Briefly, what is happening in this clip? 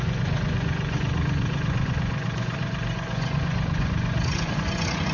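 Mahindra compact tractor's diesel engine running steadily as it drives along and pushes dirt with its front loader bucket.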